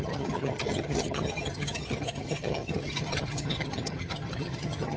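A vehicle engine running steadily, a low rumble with scattered clicks and rattles over it.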